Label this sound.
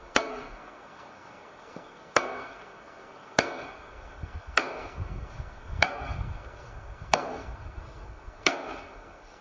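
sledgehammer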